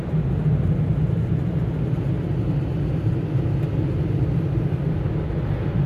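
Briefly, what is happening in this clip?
Car wash dryer blowers running with a loud, steady rumble, heard from inside the car.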